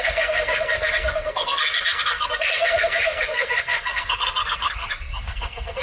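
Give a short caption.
Koala bellowing.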